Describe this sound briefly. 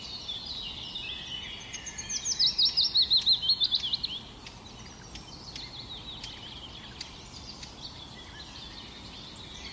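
Birds singing and chirping.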